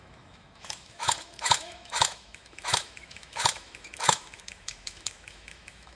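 Airsoft gun firing single shots, about seven in quick succession, each a sharp mechanical snap of the gun's mechanism, followed by a few fainter clicks.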